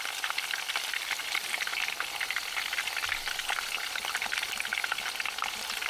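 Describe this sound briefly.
Chicken pieces frying in hot oil in a small camping pot, a steady crackling sizzle of many fine pops.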